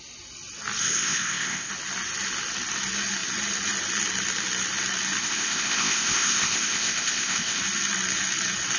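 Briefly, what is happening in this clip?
Handheld milk frother whirring in a stainless steel pitcher, churning milk into foam with a steady, watery sound.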